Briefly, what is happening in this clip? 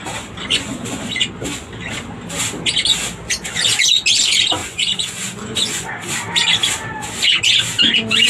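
African lovebirds chirping and squawking: shrill, high calls in bursts.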